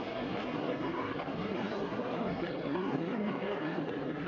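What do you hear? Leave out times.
Steady, loud jet noise from the twin engines of a Blue Angels F/A-18 Hornet as it flies past and pulls up into a vertical climb.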